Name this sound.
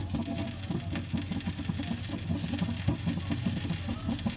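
sizzling food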